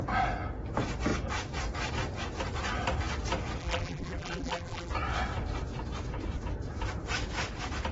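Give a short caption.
Gloved hand rubbing and smearing acrylic paint across a stretched canvas: a continuous run of quick scuffing strokes, with an occasional soft knock.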